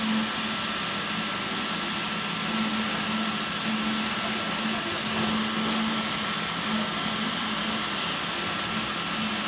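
Room tone: a steady hiss with a low hum that swells and fades, and a thin steady high tone. There is no distinct event.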